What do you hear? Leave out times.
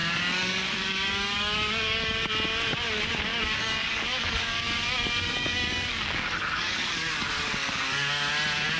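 IAME X30 125cc two-stroke kart engine at racing speed through a lap, its pitch climbing steadily on the straights and dropping sharply off the throttle for corners several times.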